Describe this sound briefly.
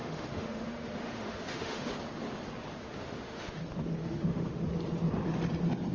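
Powerboat engines running over the wash of waves and surf, with wind buffeting the microphone.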